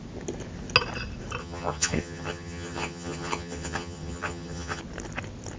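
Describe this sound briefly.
Close-miked chewing and mouth sounds of a person eating, with many small, sharp clicks scattered throughout.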